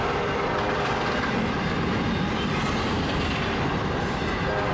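Double-stack intermodal freight train's cars rolling across a steel girder bridge: a steady loud rumble and clatter of wheels on rail, with faint steady metallic tones over it.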